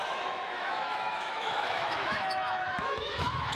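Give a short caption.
Live basketball game sound in a large gym: a ball being dribbled on the hardwood court under the shouts and chatter of players and crowd.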